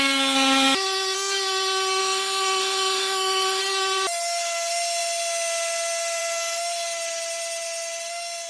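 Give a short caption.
Electric orbital sander running steadily against a steel gun receiver, a whine over a sanding hiss.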